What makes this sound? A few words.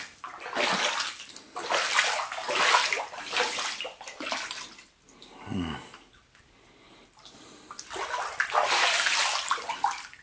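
water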